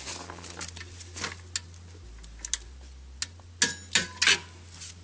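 Hand tools clicking and clinking on metal as the scooter's muffler mounting bolts are torqued with a wrench. Scattered sharp clicks, then three louder ringing metallic clicks close together about four seconds in.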